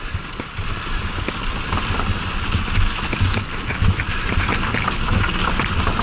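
Bicycle rolling over wooden bridge planks and a leaf-strewn wooden boardwalk: a steady rolling hiss and rumble with sharp clicks and rattles that come thicker in the second half.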